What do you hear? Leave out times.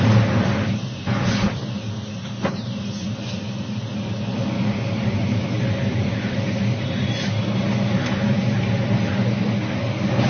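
A steady low mechanical drone, with occasional clinks and scrapes of a metal spatula on a steel flat-top griddle.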